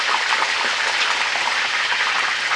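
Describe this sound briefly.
Two whole mojarras deep-frying in very hot oil in a copper cazo.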